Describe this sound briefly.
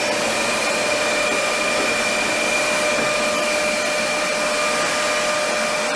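Dyson DC65 vacuum cleaner running steadily with a high motor whine over a rushing hiss.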